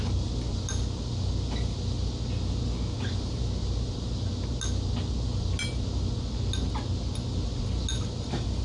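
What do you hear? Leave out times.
Metal chopsticks clicking against a ceramic rice bowl and dishes during a meal.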